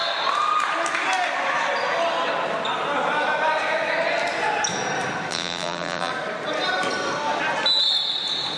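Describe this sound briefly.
Dodgeball play in an echoing sports hall: players shouting and calling to each other, with dodgeballs bouncing and smacking on the wooden floor.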